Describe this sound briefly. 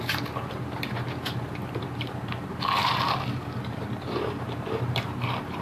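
Close-up biting and chewing of crispy broasted chicken: the fried breading crunches and crackles in many short bites.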